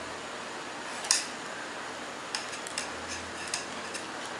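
Metal knitting needles clicking against each other as stitches are worked, over a steady hiss. There is one sharp click about a second in and a few lighter clicks later.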